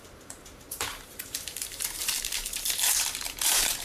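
Foil wrapper of a Bowman baseball card pack crinkling as it is handled and torn open. There is a click about a second in, and the loudest rip comes near the end.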